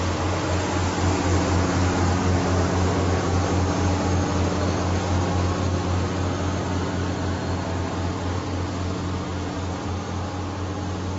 Maribor, Trg Leona Stuklja - cleaning machine
a loud and deep humming cleaning machine at work on the Leona Stuklja square.
(PCM D-50 internal mics)
Maribor, Slovenia, July 2012